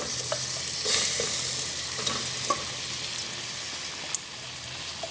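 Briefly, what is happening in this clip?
Shrimp and its lemon-juice marinade sizzling in hot olive oil with browned onion and garlic.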